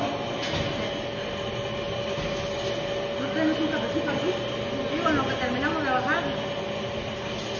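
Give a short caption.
Freight elevator running as its wire-mesh cage descends: a steady mechanical hum with a constant whine.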